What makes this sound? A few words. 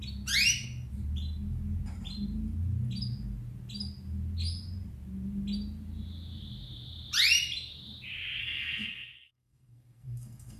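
canary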